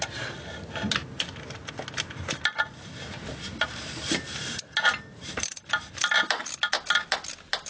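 Metal clicks and clinks of a wrench working a 12 mm bolt under the shifter, coming irregularly and growing denser about halfway through.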